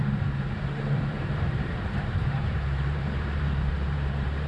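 A boat's motor running steadily, a low even hum as the boat moves along the lake.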